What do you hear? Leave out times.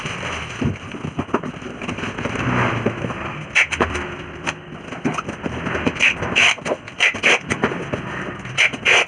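A clear plastic bag crinkling and rustling as it is wrapped around a loudspeaker and handled into a cardboard box, in spells of sharp crackles.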